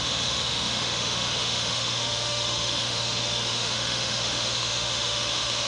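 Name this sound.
tractor engine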